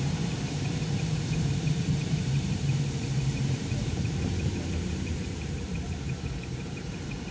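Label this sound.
car engine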